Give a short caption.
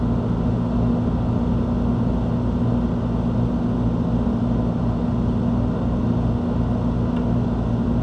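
Steady low machine hum at a constant pitch, unchanging throughout, with no birdsong.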